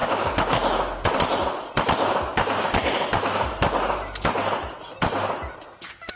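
Pistols firing at an outdoor range: a rapid, uneven string of sharp shots, roughly two a second, from more than one shooter, thinning out and stopping near the end.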